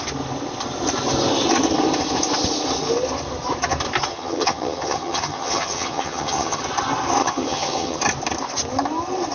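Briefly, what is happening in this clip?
Knife point scratching along the edge of a template as it scores a marking line into a wooden board: a scatter of small, irregular scratches and clicks.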